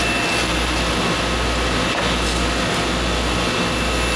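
Kellenberger 1000U universal cylindrical grinder running with a steady low machine hum. A light click comes about two seconds in and a short clatter near the end.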